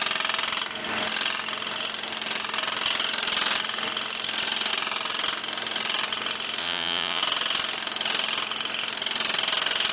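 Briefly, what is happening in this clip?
Ober No. 11 copy lathe running, its spinning cutter wheel shaving a hickory axe handle blank to the pattern's shape. A steady machine drone with a constant low hum and a high whine.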